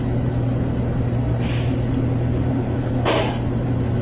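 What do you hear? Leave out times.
Steady low hum of room air conditioning.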